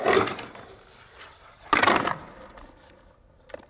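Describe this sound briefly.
Skateboard wheels rolling on rough concrete.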